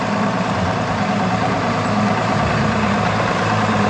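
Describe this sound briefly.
Pickup truck hauling a truck camper, its engine running steadily at low revs as it creeps up a steep dirt hill in four-wheel-drive low.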